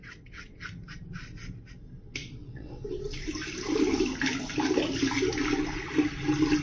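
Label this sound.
razor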